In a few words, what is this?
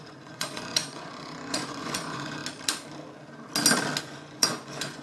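spinning top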